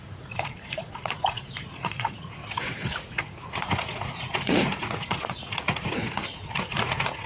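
Ducklings and a Muscovy duck dabbling and drinking at a plastic water bowl: a faint run of quick clicks and small splashes, getting busier about halfway through.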